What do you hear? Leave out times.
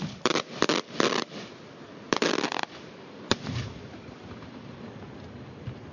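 Beraq shells bursting.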